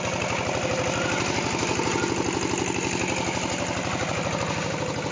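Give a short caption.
Single-cylinder diesel engine of a two-wheel hand tractor running steadily under load as it churns through a flooded rice paddy, a fast even chugging.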